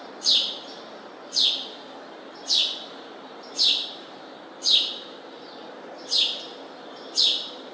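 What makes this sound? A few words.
bird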